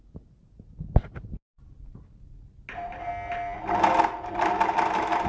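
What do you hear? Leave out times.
Home sewing machine sewing a chain stitch.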